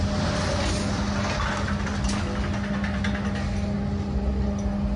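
Loud, steady machinery running, with a constant hum over a low rumble and a few clicks and rattles near the start.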